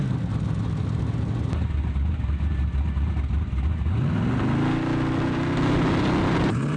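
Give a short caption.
Street racer's engine running loud through a newly finished full exhaust, with a steady deep drone.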